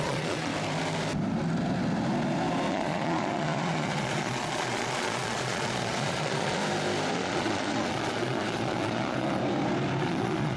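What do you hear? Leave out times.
A field of dirt modified race cars running laps together, their V8 engines making a loud, steady drone of overlapping engine notes.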